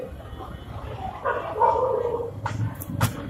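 A dog barking about one and a half seconds in, followed by a few sharp clicks.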